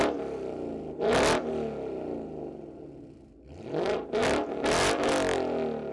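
Ford Mustang GT's 5.0 Coyote V8 through a Corsa Xtreme cat-back exhaust, free-revved while parked in several quick, loud throttle blips, each rising and falling in pitch and dropping back to idle between them.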